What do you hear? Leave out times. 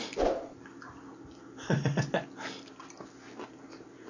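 A person chewing and biting, with wet mouth sounds and scattered small clicks, while eating fried chicken and rice.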